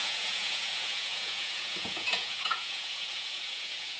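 Potatoes sizzling in hot oil in a wok just after being dropped in, a hiss that eases off slowly. A few small clicks come about two seconds in.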